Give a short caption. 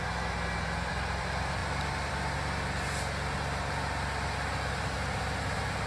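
Engine of a heavy six-wheeled truck loaded with logs, running steadily as it drives through deep mud.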